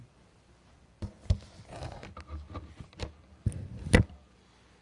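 Handling noise at a lectern: a run of sharp knocks and thumps with some rustling as a book is set down and handled there. The two loudest knocks come about one and a half seconds in and near the end.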